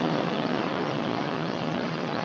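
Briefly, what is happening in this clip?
A formation of helicopters flying overhead, a steady rotor-and-engine drone that slowly fades as they move away.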